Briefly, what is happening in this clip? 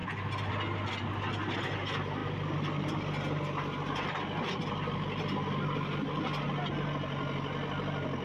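JCB backhoe loader's diesel engine running under load, its pitch stepping up and down as the throttle changes. The front bucket pushes stone rubble.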